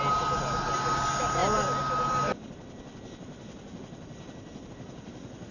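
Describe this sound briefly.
Military helicopter engine and rotor drone heard from inside the cabin in flight, steady and droning with several constant tones.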